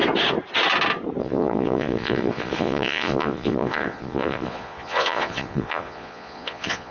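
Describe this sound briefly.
Irregular knocks, clicks and scrapes of work under a car with hand tools and a cordless drill/driver.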